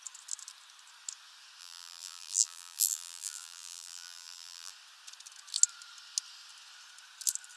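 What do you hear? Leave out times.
Hawfinch cracking sunflower seeds in its heavy bill: sharp, irregular cracks and clicks, sometimes several in quick succession.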